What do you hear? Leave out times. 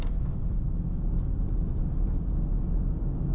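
Car driving on a road: a steady low rumble of engine and tyres.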